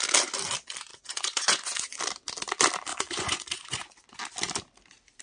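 Foil wrapper of a Pokémon trading-card booster pack crinkling and tearing as it is ripped open by hand, a run of sharp crackles that thins out near the end.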